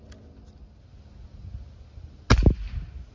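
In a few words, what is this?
air rifle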